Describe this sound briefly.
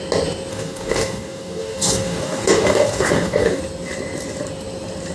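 Cauliflower florets dropped by hand into a steel pot of hot water: a scatter of soft splashes, knocks and clinks against the pot.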